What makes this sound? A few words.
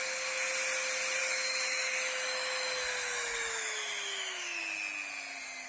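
rotary tool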